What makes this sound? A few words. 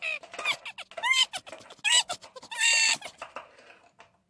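chirping sound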